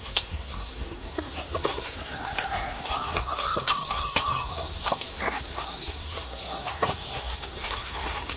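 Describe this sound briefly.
Close-miked chewing and mouth smacking of a person eating pig-ear salad, with many small scattered clicks from crunching and a fork in the food.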